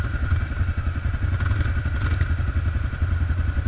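Quad bike engine running at low speed with a fast, steady low pulse of firing strokes.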